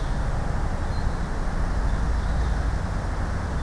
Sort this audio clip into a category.
Soundscapes > Nature